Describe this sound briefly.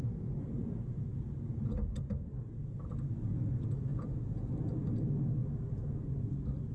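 A loud, steady low rumble with a hum in it, with scattered sharp clicks and knocks of hand tools against metal.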